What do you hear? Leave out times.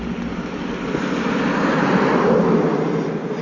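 A vehicle passing.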